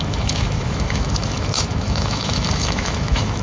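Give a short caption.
Pomegranate seeds and drops of juice pattering onto a plate of sliced red onions, as many faint small clicks.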